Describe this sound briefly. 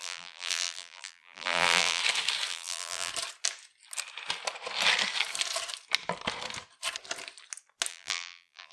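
In-shell sunflower seeds crackling and clicking against each other as hands knead them into clear slime, in irregular bursts with short pauses.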